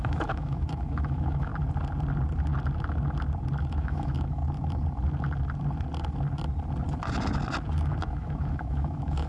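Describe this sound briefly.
Riding noise from a road bike in motion: wind rushing over the bike-mounted microphone and the tyres rolling on asphalt, a steady low rumble with a few brief clicks.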